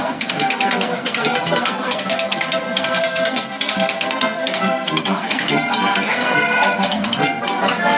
St. artin Hütte, Bayern
Zünftige Musik an heimeligen Platz.